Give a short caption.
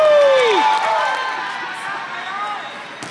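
Players and spectators calling out and shouting in a large hall during a youth volleyball match.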